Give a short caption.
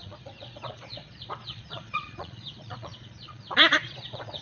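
A flock of young chickens clucking and calling while they forage, over a constant rapid high-pitched chirping.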